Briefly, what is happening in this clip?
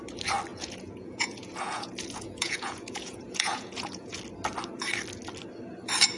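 Metal cutlery clinking and scraping against a ceramic bowl in irregular short clicks, with louder clusters of clinks at a few points, over a steady low hum.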